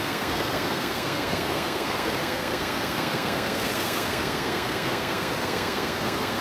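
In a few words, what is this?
river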